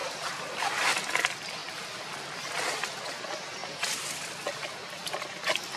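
Steady outdoor background noise, a soft even hiss, with a few brief rustles and scattered light clicks.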